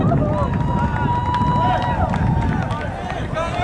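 Distant voices shouting across a soccer field, with one call held for over a second. Underneath is a steady low rumble of wind on the microphone.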